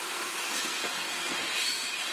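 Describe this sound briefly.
Mixed freight train of tank cars, boxcars and covered hoppers rolling past at close range: loud, steady rumble and clatter of steel wheels on the rails, with thin high-pitched wheel squeal running through it.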